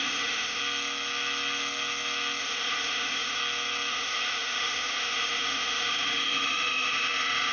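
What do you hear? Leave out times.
Vevor 7x12 mini lathe running with a steady motor-and-gear whine while a large twist drill in the tailstock chuck bores into the spinning workpiece.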